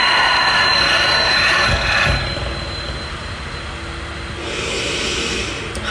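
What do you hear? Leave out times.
A woman's long, breathy exhales close to the microphone, released as sighs during a meditation breath.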